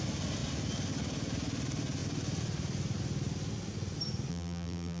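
An engine running with a low, rapid throb, swelling a little about two seconds in and then easing off.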